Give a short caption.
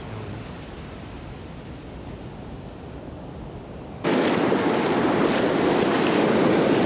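Ocean surf.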